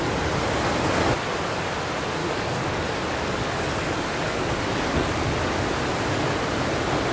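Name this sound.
ocean surf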